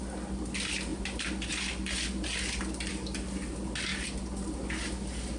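Soft, irregular rustling and pattering of sautéed onion and green pepper slices sliding out of a colander and dropping into a slow cooker crock, over a low steady hum.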